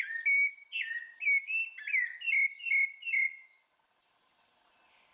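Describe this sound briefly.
Rufous-bellied thrush (sabiá-laranjeira) singing.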